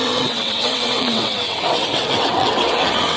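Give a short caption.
Motorcycle engine running under way, its pitch rising and falling over and over with the throttle.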